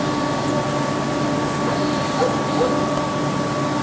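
Steady background hiss with a faint steady hum, and a distant bird giving two short low calls a little after halfway.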